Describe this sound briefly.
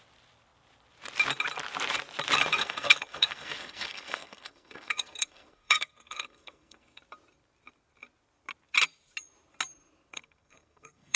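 Segments of a sectioned tent pole being handled and fitted together.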